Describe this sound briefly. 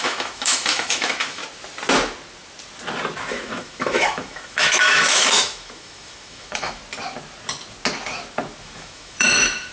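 Kitchen food-prep handling.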